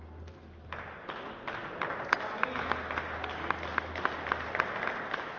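Crowd applauding: scattered hand claps that start about half a second in and keep going, with single sharp claps standing out.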